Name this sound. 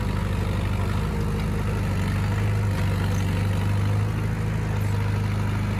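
bulldozer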